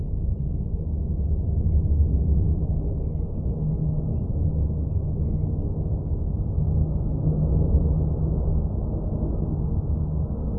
Low Plane, Malvern, Worcestershire, UK - Low Plane 2am
At 2am a large low flying aircraft approaches from Bredon Hill to the east and is instantly silenced as it crosses the line of the Malvern Hills. This is an unattended overnight recording. Recorded on a MixPre 6 II with 2x Sennheiser MKH 8020s.